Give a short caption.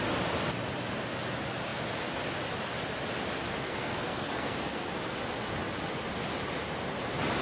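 Ocean surf: waves breaking and washing in a steady rush of water noise, whose level and tone change abruptly a few times.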